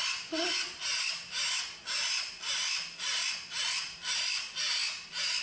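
Young hill myna giving harsh, rasping begging calls over and over, a little more than two a second, as it is fed banana.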